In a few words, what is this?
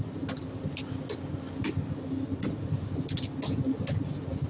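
computer keyboard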